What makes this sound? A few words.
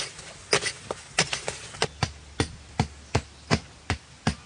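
hoe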